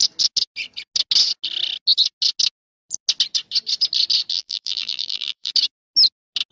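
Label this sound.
songbird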